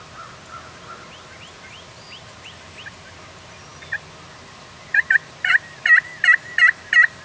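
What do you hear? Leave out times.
Turkey yelping.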